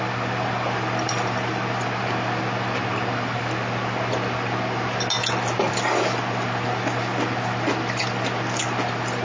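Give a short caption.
Eating sounds at a table: a spoon and chopsticks clinking against a ceramic bowl and dishes, with chewing. The clicks are scattered.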